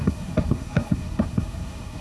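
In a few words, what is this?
computer mouse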